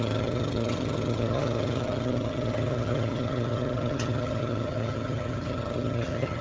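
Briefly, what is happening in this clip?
Twin Yamaha outboard motors on a small speedboat running under way, a steady drone with water wash.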